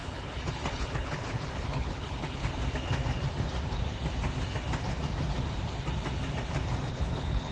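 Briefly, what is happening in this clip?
A long Trenord TSR double-deck electric regional train passing, its wheels rumbling on the rails with scattered clicks.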